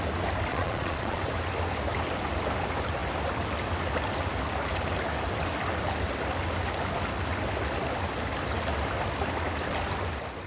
The river flow @ Vrazji prolaz, Skrad.